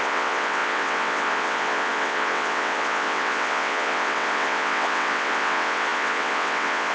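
Steady, even background hiss with a faint, constant low hum; no distinct sound stands out.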